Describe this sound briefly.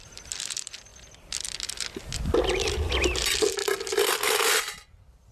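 Smooth rocks poured from a cloth bag into a stainless steel Zebra pot, clattering against the steel and against each other.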